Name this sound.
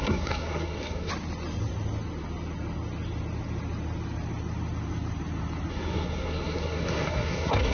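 car engine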